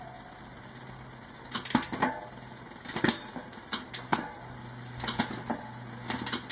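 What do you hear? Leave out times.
Bicycle drivetrain, apparently SRAM XX1, turning in a repair stand.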